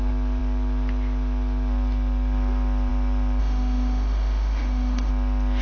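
Steady electrical mains hum in the recording, a low buzz with a stack of evenly spaced overtones that holds at one level throughout.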